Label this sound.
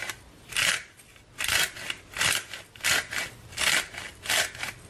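pepper grinder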